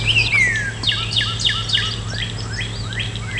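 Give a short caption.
Wild birds chirping, a busy run of short, quick notes that slide downward, over a steady high buzz.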